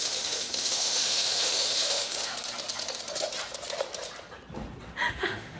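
A French bulldog's claws skittering fast on a hardwood floor as it runs frantically, a dense patter of clicks that fades after about four seconds. Two short, louder sounds follow about five seconds in.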